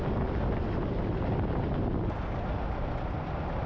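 Wind buffeting the microphone: a loud, steady rumble and hiss with no clear engine note.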